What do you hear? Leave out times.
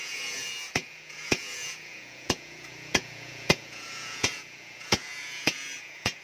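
Hand hammer striking the red-hot end of a steel leaf spring on a steel post anvil, folding it into a spring eye.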